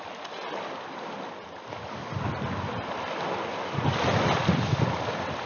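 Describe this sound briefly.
Sea waves breaking and washing on a shore.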